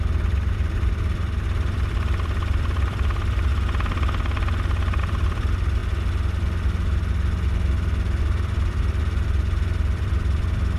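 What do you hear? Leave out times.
Small helicopter in flight, heard from inside the cabin: the engine and rotor running as a steady, loud, deep hum that does not change.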